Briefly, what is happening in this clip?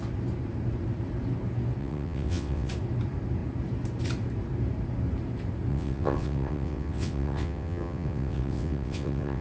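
Kitchen scissors snipping leafy greens into a metal pot, a scattered series of short crisp snips, over a steady low hum.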